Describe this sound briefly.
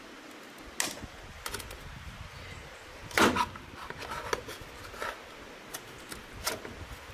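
A kitchen knife knocking and scraping against beef marrow bones on a metal tray: about a dozen sharp knocks and clinks, irregularly spaced.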